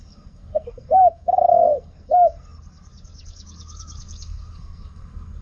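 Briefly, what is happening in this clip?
Spotted doves cooing.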